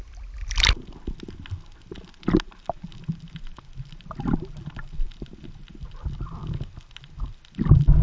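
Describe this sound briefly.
Muffled underwater knocks, clicks and rubbing as a speared Spanish mackerel is pulled in along the spear shaft and line and grabbed by hand.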